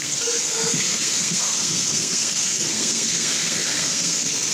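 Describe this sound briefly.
Thunder rumbling over steady rain.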